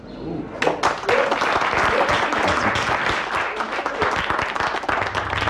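A group of people applauding. The clapping starts about a second in and carries on densely, with a few voices mixed in.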